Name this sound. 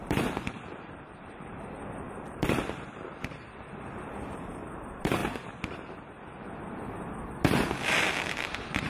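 fireworks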